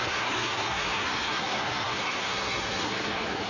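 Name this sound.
rocket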